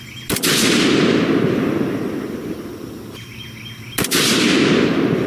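Two rifle shots from an AR-15 chambered in 22 ARC with a muzzle brake, about three and a half seconds apart. Each sharp report is followed by a long echo that fades over about two seconds.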